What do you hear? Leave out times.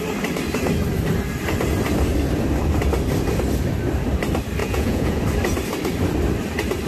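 Freight train cars rolling past, a continuous rumble with the wheels clicking over rail joints.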